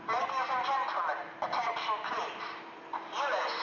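Station public-address announcement from platform loudspeakers: a recorded voice speaking in phrases, over a faint steady hum.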